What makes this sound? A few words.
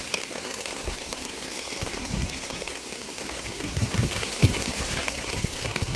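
rain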